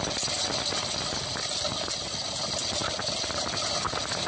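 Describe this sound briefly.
Hand-pulled chain block lowering a submersible pump's pipe into a borewell, its chain rattling and clicking steadily through the block, over a constant background noise.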